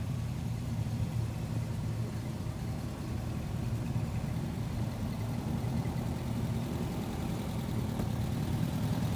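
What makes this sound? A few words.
car engine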